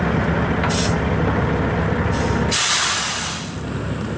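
Heavy wrecker tow truck's diesel engine running, then a loud burst of air hiss from its air brakes a little under three seconds in, fading over about a second.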